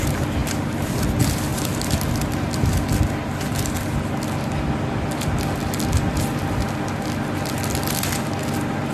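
A plastic courier mailer crinkling and crackling as it is handled and snipped open with scissors, with scattered small clicks and a louder crackle near the end. A steady low hum from a running appliance continues underneath.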